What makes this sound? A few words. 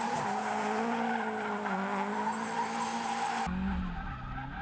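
car engine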